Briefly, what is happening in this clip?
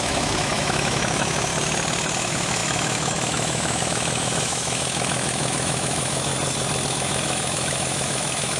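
English Electric 12CSVT V12 diesel engine of a Class 37 locomotive working hard under power.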